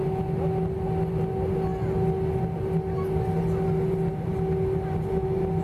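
Cabin noise inside a taxiing Airbus A318: the jet engines' steady hum of several held tones over a low rumble.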